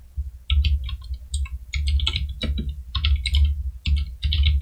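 Computer keyboard being typed on: a quiet, irregular run of key clicks while a file name is entered.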